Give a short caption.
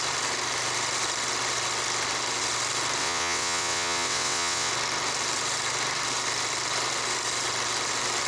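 A steady, even hum with hiss, like a machine running, that does not change.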